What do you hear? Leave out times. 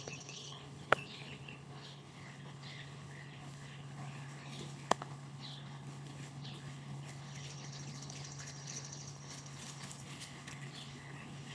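Songbirds chirping now and then over a steady low hum, with scattered sharp clicks and rustles from close by.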